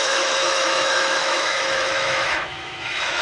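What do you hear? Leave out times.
Wood lathe spinning a purpleheart pen blank while a hand-held turning tool cuts it, played back sped up. The tool's scraping hiss comes in passes over the lathe's steady hum.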